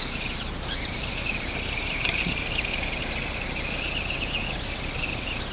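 Axial SCX10 RC rock crawler's electric motor and gearbox whining as it crawls over dirt, the pitch wavering up and down with the throttle.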